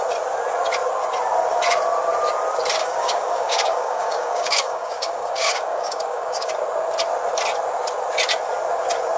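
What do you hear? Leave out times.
A marker scratching out layout lines on steel plates along a metal straightedge: many short, sharp scrapes and clicks, some of them the straightedge being set down on the plate. A faint steady hum lies under it.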